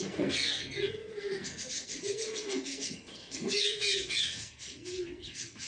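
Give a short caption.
Pet rose-ringed parakeets bathing in water bowls: wet wings flapping and splashing, with sharp high chirps.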